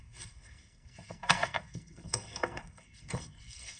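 A fuel filter canister held in a bench vise is worked loose with a wrench and pulled apart by hand: a run of sharp clicks and metallic knocks, the loudest about one and a half seconds in.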